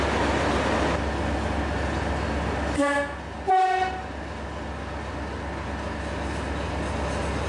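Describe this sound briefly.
Diesel locomotive engine running steadily.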